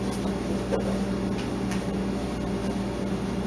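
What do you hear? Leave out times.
A steady low hum, with faint rustles and small clicks as cotton upholstery fabric is pulled and tucked around the chair seat. No staple gun is fired.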